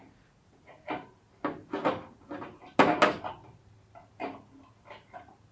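Irregular clicks and knocks of tools and small parts being handled during work on a garden tractor, with a louder clatter about three seconds in, over a faint steady hum.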